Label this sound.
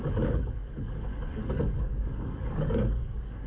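rowing boat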